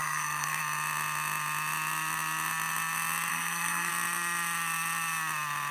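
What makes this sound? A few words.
model engine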